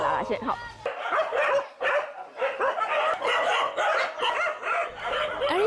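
A group of dogs barking and yipping over one another, with many short overlapping calls; it starts about half a second in, after a woman's brief speech.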